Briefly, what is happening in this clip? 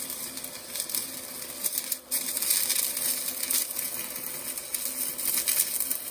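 Stick-welding arc from a Sefaspe 120 A 110 V inverter welder burning a 6013 rod.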